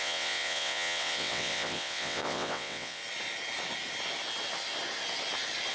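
Electric power sander running steadily on the keel's fouled bottom paint, hooked to a shop dust extractor, with a few brief knocks and scrapes about one to two seconds in.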